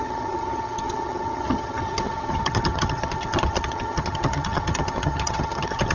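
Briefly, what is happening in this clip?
Typing on a computer keyboard.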